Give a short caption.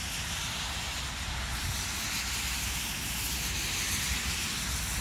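Wind buffeting a phone microphone outdoors: an uneven low rumble over a steady hiss.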